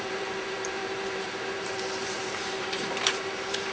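Plastic shrink-sleeve film handled on a cutting mat: a few faint crinkles and light ticks, the clearest a little after three seconds, over a steady electrical hum.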